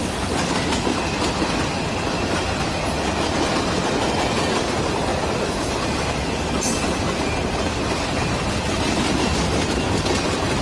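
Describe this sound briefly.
Covered hopper grain cars of a fast freight train rolling past at speed: loud, steady rushing of wheels on rail.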